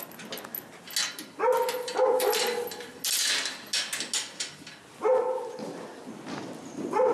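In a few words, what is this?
animal call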